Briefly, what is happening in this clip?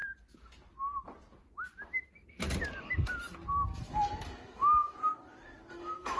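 A person whistling a tune, one clear note at a time moving up and down.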